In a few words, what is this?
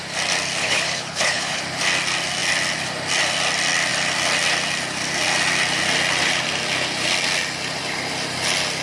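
grass chopper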